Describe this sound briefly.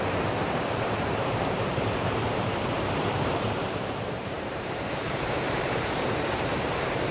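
Stream water rushing and splashing over rocks in a small cascade: a steady, loud rush that dips briefly a few times.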